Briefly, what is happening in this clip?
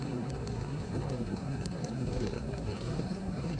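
Steady wind rush on a bike-mounted camera's microphone and tyre hum from a road bicycle rolling at about 26 to 30 km/h.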